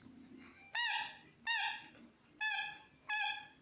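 A young golden retriever whining: four short, high-pitched whimpers, each rising and falling in pitch, beginning about a second in.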